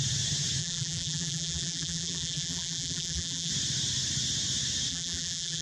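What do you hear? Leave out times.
Steady outdoor background noise: an even high hiss over a low rumble, unchanging throughout, with no distinct calls or knocks.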